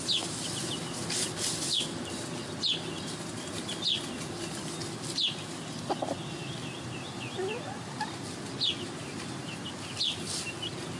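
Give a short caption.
Chickens calling.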